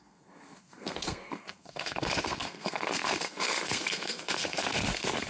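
Thin plastic bags crinkling and rustling as they are handled, starting about a second in and going on in a dense, crackly run.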